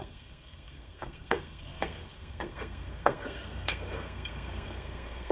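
Wooden spatula stirring diced sausage, pork belly and vegetables in a nonstick frying pan: irregular knocks and scrapes against the pan over a faint sizzle of frying.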